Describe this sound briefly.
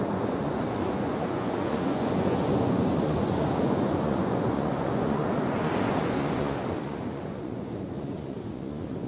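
Ocean surf breaking on a sandy beach: a continuous rushing wash of water that swells louder as each wave breaks and eases as it runs up the sand, several times over.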